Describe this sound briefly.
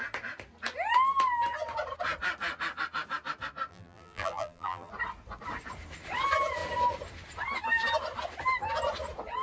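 Farmyard animals calling over and over while being gathered for feed.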